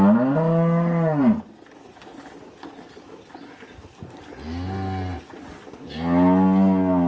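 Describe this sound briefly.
Dairy cows mooing again and again.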